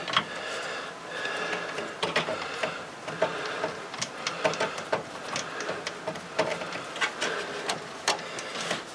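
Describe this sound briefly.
A coarse-thread motherboard screw being worked into a case standoff: many small metal clicks and light scraping as it is turned and seated.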